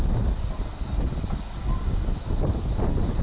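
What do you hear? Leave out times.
Replica Puffing Billy steam locomotive running slowly.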